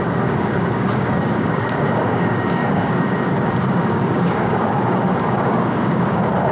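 Steady running noise of an E2 series Shinkansen heard inside the passenger cabin, mostly low in pitch, with a faint steady high tone above it.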